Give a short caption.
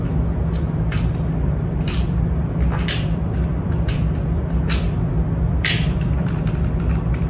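Scattered sharp clicks and taps of CO2 launcher parts and rounds being handled by hand, about ten at irregular intervals, over a steady low hum.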